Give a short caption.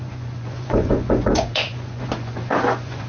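Knocking on a wooden door.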